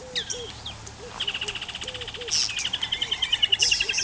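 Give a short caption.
Wild birds calling.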